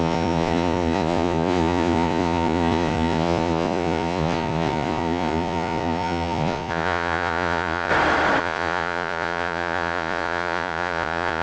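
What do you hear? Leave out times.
JR 383 series limited-express electric train rolling along the platform, with a steady rumble and clatter of wheels on rail joints.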